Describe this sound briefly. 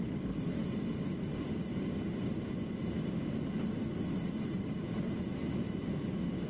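Cabin noise inside a Boeing 737-800 taxiing on its CFM56 engines: a steady low rumble of engines and rolling wheels.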